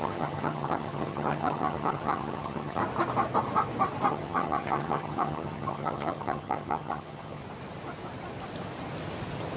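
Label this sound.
chicken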